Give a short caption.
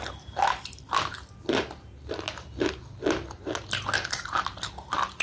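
Thick slate pencil being bitten and chewed between the teeth.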